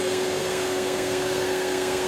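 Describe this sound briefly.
Router spindle on a Mostly Printed CNC machine running steadily as its small bit cuts a curved profile into a wooden sheet: an even whine over a steady hiss.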